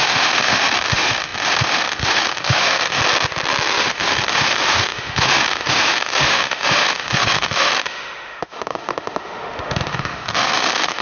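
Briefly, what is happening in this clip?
Fireworks display: sharp bangs of aerial shells bursting, each trailing off in a fading hiss and crackle.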